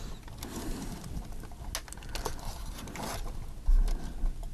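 Small clicks and taps of a plastic scale-model fairing panel being pressed and worked into place by hand, with one sharper click about two seconds in and a dull bump near the end.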